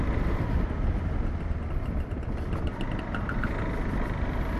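KTM 390 Adventure X's single-cylinder engine running on the move, under steady low rumble of riding wind on the microphone. A faint short triple beep sounds a little past halfway.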